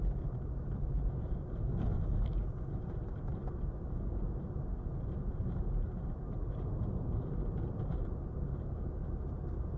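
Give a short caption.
Car driving, heard from inside the cabin: a steady low rumble of tyres and engine, with a few thumps from bumps in the road surface.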